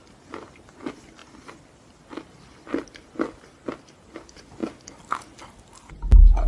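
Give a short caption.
Close-up biting and crunching of pieces of chalk.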